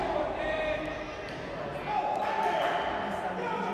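High children's voices calling out over the hubbub of an echoing indoor futsal hall, with a ball knocking on the hard court floor. The sound cuts out for an instant just after the start.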